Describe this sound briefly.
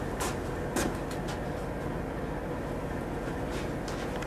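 Steady low hum of a small room.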